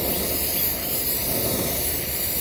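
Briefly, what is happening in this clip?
Oxy-fuel brazing torch with a rosebud tip, its flame hissing steadily as it heats a 3/4-inch copper refrigerant line joint toward cherry red before the brazing rod goes in.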